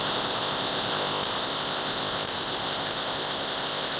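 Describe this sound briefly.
Steady radio receiver static: an SDRplay RSP1 software-defined radio in upper-sideband mode near 436.7 MHz, giving even band noise.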